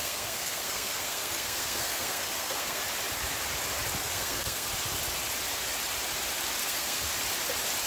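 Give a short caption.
Heavy rain falling steadily on banana leaves, garden plants and muddy ground, with water running off the edge of a thatched roof.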